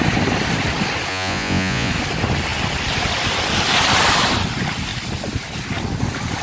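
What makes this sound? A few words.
wind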